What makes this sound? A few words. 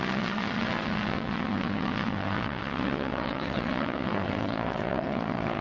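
aircraft engine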